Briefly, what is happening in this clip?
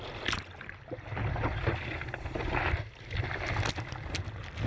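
Seawater sloshing and splashing around a surfboard-mounted action camera as the surfer paddles, with irregular sharp splashes.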